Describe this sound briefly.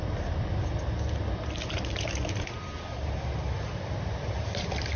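Plastic baby bottle being handled: several bursts of light clicks and taps as its screw collar is twisted and the bottle is moved about.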